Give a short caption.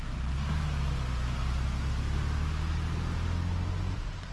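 Rain falling steadily.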